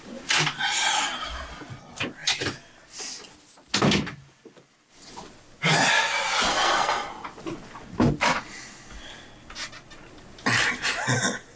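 A series of sharp knocks and thuds, among them a door being shut, with the loudest thud about three and a half seconds in, followed by a moment of silence. A rustling hiss follows around five and a half seconds in, then a few more knocks.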